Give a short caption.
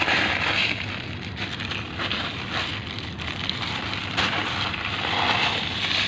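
A dry, crumbly sand-and-cement cake being squeezed and broken apart by hand on a plastic sheet: continuous gritty crunching that swells and eases in repeated surges as each handful gives way.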